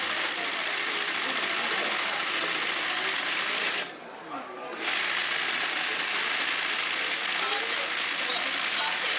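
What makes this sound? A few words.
sewing machine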